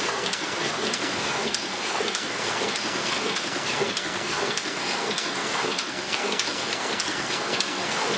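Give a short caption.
Romayor 314 sheet-fed offset printing press running: a loud, steady, dense mechanical clatter with a fast, even rhythm.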